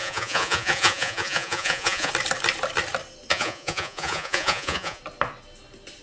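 Hand whisk beating an egg, sugar and melted-butter mixture in a bowl: a fast, continuous run of clicks as the whisk strikes the bowl. It pauses briefly a little past halfway and stops about a second before the end.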